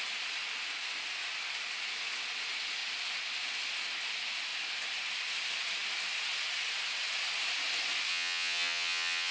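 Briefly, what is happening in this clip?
HO scale model train, pulled by a Life-Like 0-4-0 steam switcher, running along the layout's track with a steady rushing hiss.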